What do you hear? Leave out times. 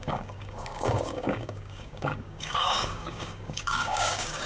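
A woman biting and chewing a bun-shaped block of ice, close to the microphone: irregular sharp cracks and crunches as it breaks between her teeth, with a faint steady low hum underneath.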